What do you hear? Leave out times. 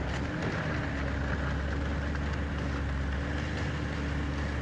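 A motor vehicle under way: its engine runs steadily with a low drone, and its note wavers a little with speed.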